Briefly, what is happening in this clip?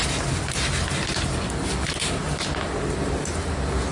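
Gloved hands handling plastic packaging of lip gloss base: light crinkling with scattered short, sharp clicks, over a steady low hum.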